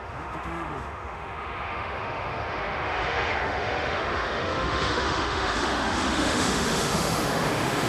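Boeing 787 Dreamliner airliner on final approach with its landing gear down, its jet engine noise growing steadily louder as it comes in low overhead. The noise is loudest near the end.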